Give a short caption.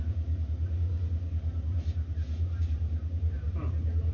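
Steady low hum from the room.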